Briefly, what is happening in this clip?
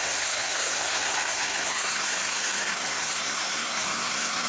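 Small petrol engine of an ATV-mounted snow sweeper running at high revs while its rotating brush sweeps snow. The sound is a steady, loud hiss-like engine noise with a few abrupt jumps.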